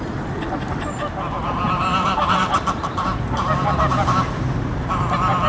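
Greylag geese honking in three quick bouts of rapid, wavering cackling calls, beginning about one and a half seconds in.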